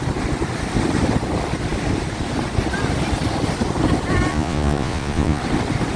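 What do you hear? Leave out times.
Wind buffeting the microphone in uneven gusts, over the steady wash of rough surf breaking on the beach.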